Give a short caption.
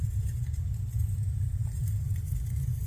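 Steady low rumble of a 2003 Ford F-150 idling, heard from under the dash beside the water-damaged GEM/fuse box.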